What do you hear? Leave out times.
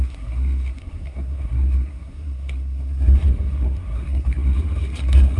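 Off-road 4x4's engine running under load at low revs as it crawls up a steep dirt slope, its pitch rising and falling with the throttle over a heavy low rumble.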